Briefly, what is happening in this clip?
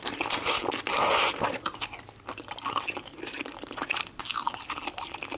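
Close-miked eating sounds: biting, chewing and wet mouth smacks of sauce-covered deshelled king crab and seafood boil.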